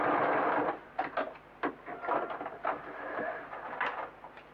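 Electric sewing machine running as it stitches felt, stopping about a second in. Then scattered clicks and rustles of the fabric being handled, with one sharper click near the end.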